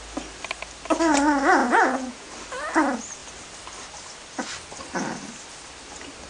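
Two-week-old Groenendael puppies whimpering while nursing: one wavering squeal about a second in, then two shorter falling whines, with faint clicks between.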